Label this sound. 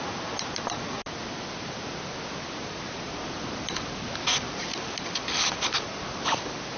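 clicks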